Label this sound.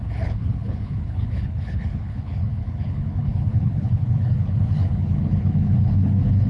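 rumble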